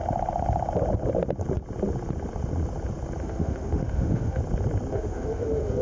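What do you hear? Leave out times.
Low rumbling water noise picked up by a camera held underwater in a shrimp pond.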